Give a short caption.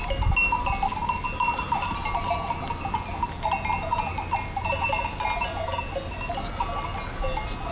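Bells hung on a grazing flock of goats and sheep clinking irregularly and continuously, many small strikes at a few fixed pitches.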